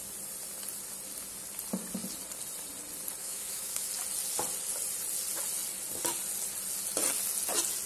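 Onions, green chillies and freshly added ginger-garlic paste sizzling steadily in hot oil in a kadai while a perforated steel ladle stirs them, with a few short scrapes and clicks of the ladle against the pan.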